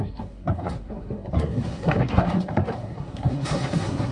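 Cattle hooves clattering and thudding on a steel checker-plate floor, with metal pen gates rattling as the cows shuffle through: a dense run of irregular knocks, busiest in the second half.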